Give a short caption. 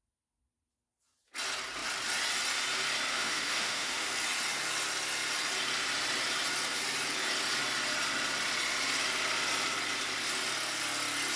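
Handheld electric grinder working steel on a Scout 800's body, with a steady motor whine over a harsh grinding noise.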